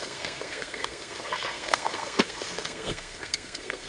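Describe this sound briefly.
African wild dogs feeding on an impala carcass: faint, scattered crunching and tearing clicks.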